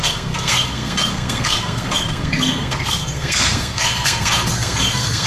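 Styrofoam fish boxes being handled at the side of a truck: scattered knocks and short squeaks, with a louder knock nearly three and a half seconds in. Under them runs a steady low engine-like hum.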